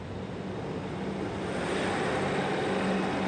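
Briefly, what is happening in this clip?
A Sprinter diesel multiple unit approaching and running over the level crossing: a rumble that builds.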